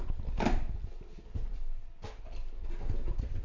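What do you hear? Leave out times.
Knife packaging being handled and opened close to the microphone.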